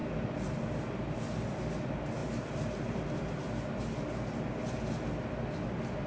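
Steady low rumbling background noise at an even level, with faint brief hissy streaks in the highs.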